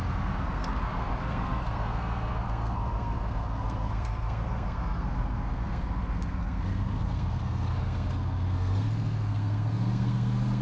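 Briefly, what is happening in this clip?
The 1968 Buick LeSabre's 350 cubic-inch V8, heard from inside the cabin on the move, over steady road and tyre noise.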